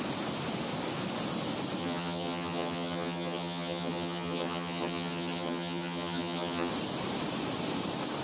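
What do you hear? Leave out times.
Rounded cobblestones pouring without pause onto a stockpile as a barge is unloaded: a dense, unbroken stream of stone-on-stone noise at a steady level.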